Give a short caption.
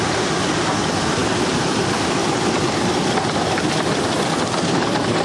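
A cavalcade of several 15-inch-gauge steam locomotives coupled together, chuffing and blowing steam as they run past.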